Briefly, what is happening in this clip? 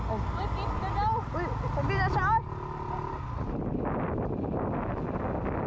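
A motorcycle engine running steadily while being ridden.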